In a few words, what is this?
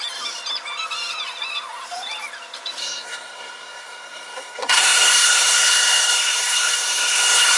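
table saw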